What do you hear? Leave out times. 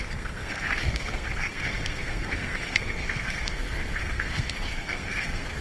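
A racing kayak paddled steadily on flat river water, the double-bladed paddle dipping and splashing water alongside the hull in a continuous wash with small drips and ticks.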